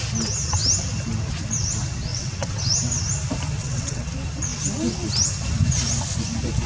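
High chirping calls, a quick group of notes repeated about once every second and a bit, over a low steady rumble.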